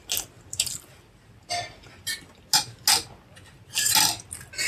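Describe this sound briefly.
Close-miked eating sounds: wet chewing and mouth clicks on soft idli and green coconut chutney, with a few light clicks of a plastic spoon against a ceramic bowl. The sounds are irregular and short.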